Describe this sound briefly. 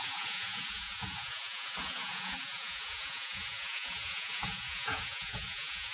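Pork ribs frying in a pan with a steady sizzle.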